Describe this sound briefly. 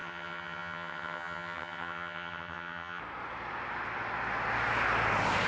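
Cars driving over a rural level crossing, tyre and engine noise.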